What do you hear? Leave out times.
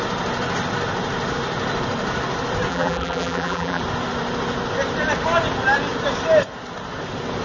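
FAUN Rotopress garbage truck standing and running.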